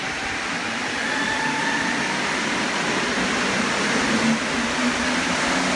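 Montreal Metro MPM-10 (Azur) rubber-tyred subway train at the platform: a steady hum with a faint rising whine, growing gradually louder.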